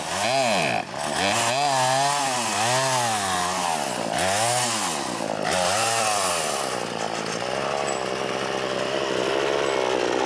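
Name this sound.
chainsaw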